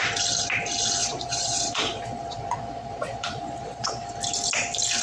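Lime juice squirted from a plastic lime-shaped squeeze bottle dripping and spattering into a plastic measuring spoon, with a few scattered small clicks, the loudest about two seconds in. A faint steady hum runs underneath.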